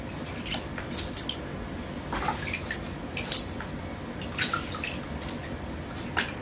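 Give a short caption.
Water flung by hand from a bucket onto a bare plaster wall, wetting it before putty goes on: irregular splashes and drips. A steady low hum runs underneath.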